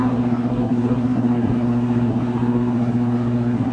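A steady low hum, two constant low tones without any change in pitch or level.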